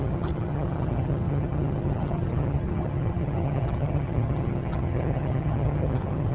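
Steady low rumble with a faint steady hum from the lake freighter Arthur M. Anderson under way close by; no horn is sounding yet.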